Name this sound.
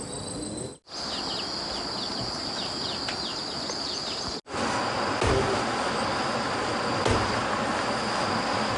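knife chopping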